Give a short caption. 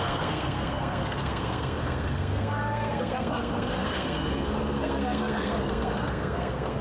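Several vintage Vespa scooter engines running under load as the scooters climb a steep hill.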